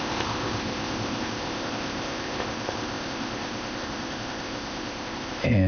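Steady hiss of background noise from the microphone and room, even and unchanging, with a man's voice starting up right at the end.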